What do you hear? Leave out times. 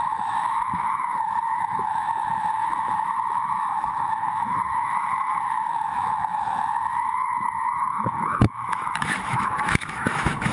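Steady whistling hum of the kite lines and line-mounted camera in strong wind, one pitch with an overtone that wavers slightly, over rushing wind noise.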